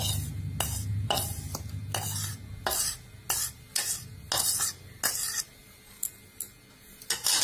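Metal spoon tapping and scraping against the bowls while powdered sugar is emptied from one into the other. It makes a dozen or so sharp clicks at irregular spacing.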